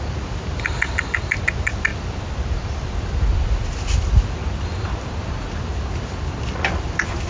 Soundscapes > Nature
Bottlefeeding Lance 04/28/2023
Bottle feeding baby lamb
Baby-lamb, bootle-feeding, farmland, field-recordings